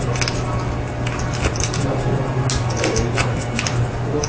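Poker chips and playing cards being handled at a card table: irregular sharp clicks and light taps over a low steady hum.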